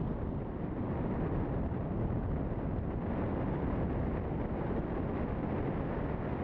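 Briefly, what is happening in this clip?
Onboard sound of a Porsche Boxster Spyder at speed on track.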